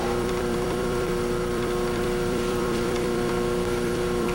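Steady electrical mains hum in the recording, a low buzz made of several steady tones, with faint room tone.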